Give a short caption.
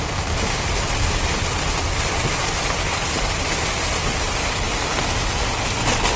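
Heavy rain drumming on the roof and windshield of a moving car, heard from inside the cabin, mixed with tyre spray from the flooded road.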